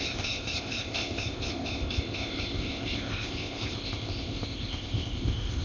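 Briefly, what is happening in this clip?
Jungle scene from a film soundtrack: a heavy low rumble under crackling, snapping and thudding.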